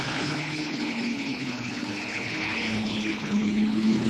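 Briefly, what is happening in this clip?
Mini-truck class race trucks running laps on a paved oval, their engines rising and falling in pitch as they come through the turn and past the fence.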